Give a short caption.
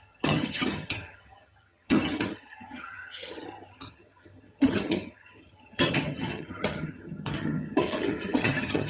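A steel ladle clinking and scraping against a stainless-steel pot while sugar and water are stirred together to dissolve the sugar for syrup. The clinks come irregularly, with a few sharper knocks.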